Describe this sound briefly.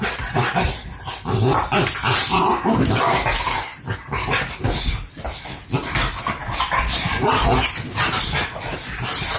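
Boxer dogs play-fighting: dog vocal noises mixed with scuffling come in irregular bursts, separated by short lulls.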